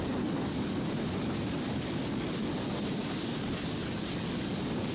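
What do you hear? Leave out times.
Austerity 0-6-0 saddle-tank steam locomotive hauling a train at speed, heard from just behind the engine: a steady rumble of the running train with wind buffeting the microphone.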